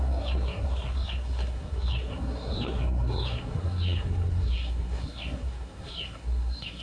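A bird calling over and over in short falling chirps, about two a second, over a low rumble. A brief burst of rustling comes near the end.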